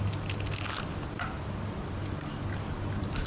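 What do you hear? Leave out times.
Thin, crisp rice-flour crepes (kue leker) cracking and crunching as hands snap and tear them apart.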